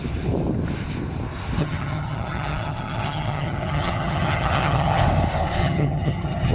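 Cessna Citation VII business jet's twin Garrett TFE731 turbofan engines whining as it passes low on landing. The pitch falls slowly, and the sound grows louder about four seconds in as the jet comes by at touchdown.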